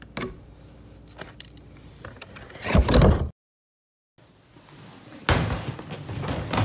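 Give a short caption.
Handling noises: knocks and rustles in several bursts.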